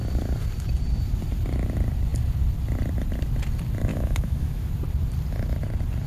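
Kitten purring steadily and close up, the purr swelling about once a second.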